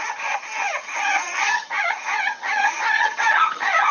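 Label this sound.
puppy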